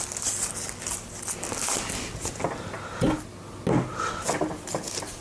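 Thin plastic wrapping crinkling as it is peeled off a small wireless microphone unit, with several sharp clicks and taps as the small plastic units are handled and set down on a table. The loudest tap comes a little after the middle.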